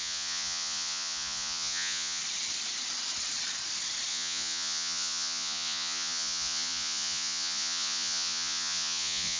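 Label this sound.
waterfall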